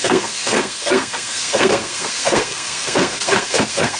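Vegetables sizzling in a frying pan with a steady hiss, overlaid by irregular knocks and clacks from a plastic Nicer Dicer Chef vegetable chopper as zucchini slices are pressed through its 12x12 mm blade grid.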